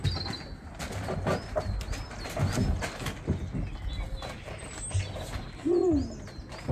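Small birds chirping in short, repeated high notes, over knocks and thumps from children climbing a wooden play frame, with a sharp knock just before the end. A short low call comes about five and a half seconds in.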